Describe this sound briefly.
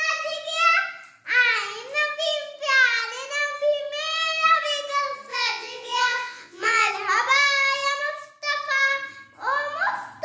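A young girl singing unaccompanied in a high child's voice, in phrases of held, wavering notes with short breaks between them.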